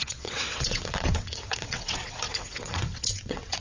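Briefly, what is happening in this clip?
Chewing of crispy honey-glazed fried chicken (Kyochon Honey Combo): a dense run of crisp crunches and crackles as the fried coating is bitten and chewed.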